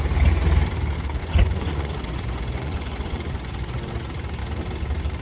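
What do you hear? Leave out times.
Mahindra 575 DI tractor's four-cylinder diesel engine working hard under load, hauling a heavily loaded soil trolley.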